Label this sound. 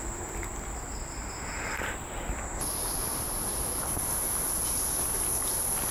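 insects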